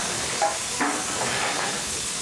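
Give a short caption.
BR Standard Class 9F steam locomotive hissing steam loudly and steadily, the hiss brightening and dulling several times, with faint knocks from coal dropping into its tender from the coaling chute.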